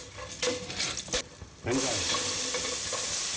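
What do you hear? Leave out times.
Wooden spatula stirring whole spices in hot oil in a saucepan, with scattered knocks against the pot.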